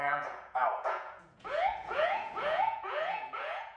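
Handheld megaphone blaring: a rough, pitched burst in the first second or so, then a fast repeating rising whoop like a siren, about three a second, until near the end.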